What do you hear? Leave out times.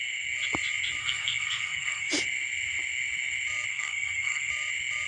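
Night chorus of small paddy frogs and insects calling in a steady high drone after rain.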